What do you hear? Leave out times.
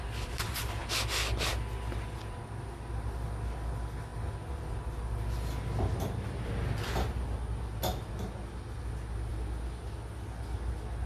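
Scattered knocks and clicks from plastic drum fittings and tools being handled.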